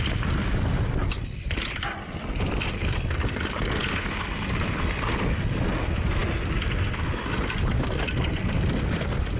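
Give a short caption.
Wind buffeting the camera microphone on a mountain bike ridden fast down a dirt singletrack, with the tyres rolling over the dirt and frequent short knocks and rattles from the bike over bumps.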